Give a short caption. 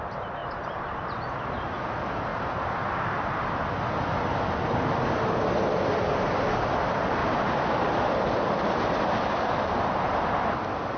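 Road traffic on a dual carriageway: lorries and cars passing close by, engine and tyre noise rising and falling.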